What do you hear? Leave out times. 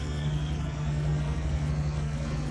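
Steady noise of a heavy monsoon downpour, with a constant low drone underneath.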